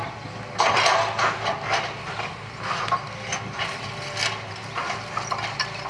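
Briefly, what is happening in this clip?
Hitachi demolition excavator's diesel engine running steadily, with irregular bursts of crunching and clattering as its grab breaks up and drops timber and rubble.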